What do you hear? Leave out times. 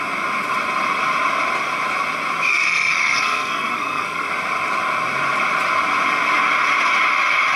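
Sound-fitted OO gauge model diesel locomotives idling, a steady engine hum from small onboard speakers with little bass.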